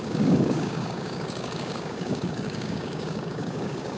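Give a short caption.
North American T-6 Texan's nine-cylinder Pratt & Whitney R-1340 radial engine running at low taxi power, the sound slowly fading as the plane rolls away.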